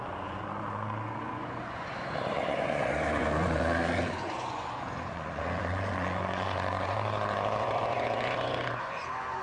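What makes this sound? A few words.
truck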